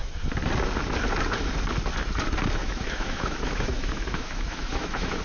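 Trek Slash 8 full-suspension mountain bike riding fast down a loose dirt and gravel trail: steady tyre noise over the stones with frequent rattles and clicks from the bike, and wind rush on the chin-mounted camera.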